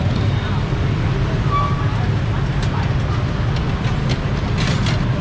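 Steady rumble of busy street traffic, with faint background voices and a few brief clicks.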